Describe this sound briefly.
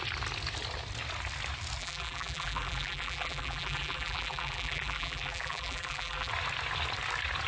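Hot oil sizzling in a steel wok over a wood fire as whole round pieces of food deep-fry, stirred now and then with a ladle.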